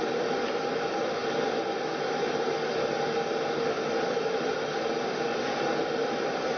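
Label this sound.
machine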